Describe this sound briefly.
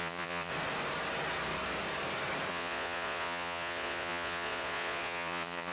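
High-pressure washer running steadily, its water jet hissing as it sprays the parts of a split air conditioner, starting with the cross-flow blower wheel.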